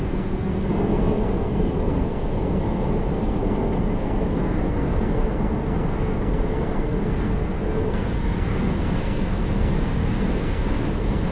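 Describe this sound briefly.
Steady engine, tyre and wind noise heard inside the cab of a 1999 Ford Ranger pickup driving at road speed. The tone of the rumble changes abruptly several times.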